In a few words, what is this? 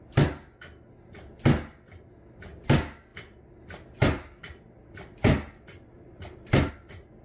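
sword strike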